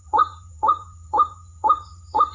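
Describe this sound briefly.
White-breasted waterhen calling.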